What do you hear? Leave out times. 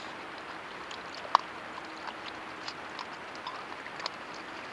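Raccoon eating from a dish close to the microphone: irregular chewing clicks.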